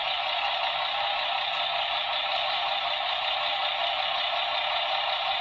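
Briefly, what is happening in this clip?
Simulated truck engine running, played by the sound module through the Star 266 model's small loudspeaker, thin and tinny with no bass.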